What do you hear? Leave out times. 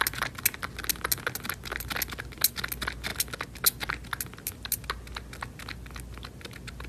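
Young kitten suckling from a milk bottle's rubber nipple.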